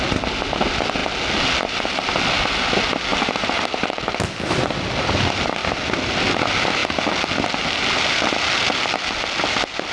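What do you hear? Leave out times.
Fireworks display: shells and low-level effects crackling and popping continuously.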